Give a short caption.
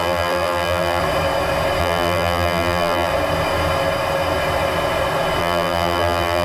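Fighter jet engine and airflow noise heard from a camera mounted on the aircraft in flight: a loud, even rushing sound with several steady whining tones over it.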